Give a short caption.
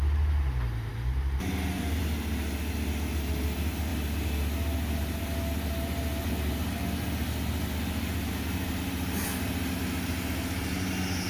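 Diesel engines of a Caterpillar hydraulic excavator and a dump truck running steadily while the excavator loads soil into the truck.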